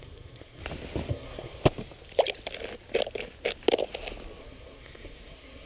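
Crunching and scraping in snow with a cluster of sharp clicks and knocks in the middle, as the ice flasher's transducer is pulled up out of the ice hole by its cord and set down on the snow.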